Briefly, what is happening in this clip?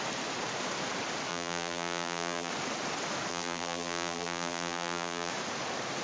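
Rushing whitewater of a rocky mountain river's rapids, close to the microphone.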